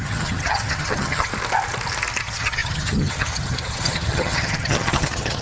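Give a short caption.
Meatballs frying in shallow oil in a steel wok, with a steady sizzle and crackle.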